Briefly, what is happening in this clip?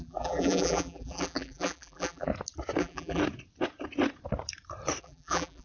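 Close-miked chewing with many irregular, sharp crunches: a person eating mouthfuls of kimchi with scorched rice (nurungji).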